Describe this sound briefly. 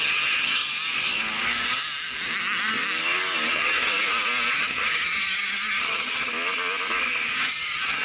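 Motocross bike engine revving up and down as the rider opens and closes the throttle around the track, over a steady rushing hiss. The engine note drops off briefly a few times where the throttle is shut, most clearly late on.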